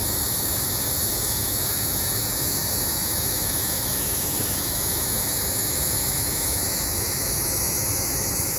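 Steady hiss of steam escaping from the weighted valve of an aluminium pressure cooker at pressure.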